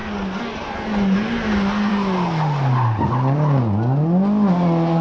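Toyota rally car's engine at speed, its revs dropping sharply twice about three and four seconds in, then climbing again as it powers through a bend. Tyres skid and gravel scatters as the car slides on the loose road edge.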